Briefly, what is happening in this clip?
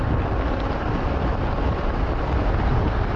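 Wind rushing over the microphone while riding a Wolf King GT Pro dual-motor electric scooter, with a faint motor whine drifting up and down in pitch underneath.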